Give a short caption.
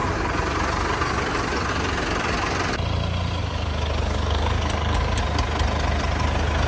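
Diesel tractor engines running with a low, steady rumble.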